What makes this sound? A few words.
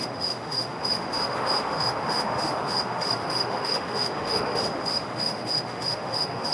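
chirping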